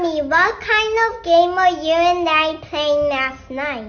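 Speech only: a high-pitched, child-like voice speaking one line of dialogue, its pitch rising and falling.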